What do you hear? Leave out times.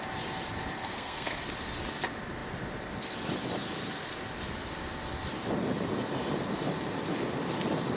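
Aerosol spray-paint can hissing in long bursts, cutting off and starting again several times as lines are sprayed, over a steady background rumble.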